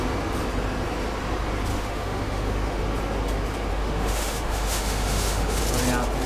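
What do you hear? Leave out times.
Steady low rumble and hiss inside an ETS electric train carriage.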